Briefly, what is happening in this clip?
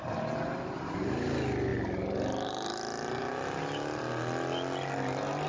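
Sports car engines accelerating away, their pitch rising and dropping several times as they rev through the gears.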